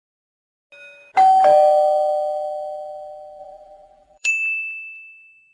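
A two-note descending ding-dong chime, like a doorbell, struck about a second in and ringing out slowly for about three seconds, then a single higher ding that fades away near the end.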